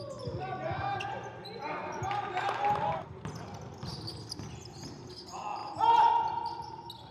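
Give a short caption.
A basketball dribbled and bouncing on a hardwood gym floor amid players' shouts and calls.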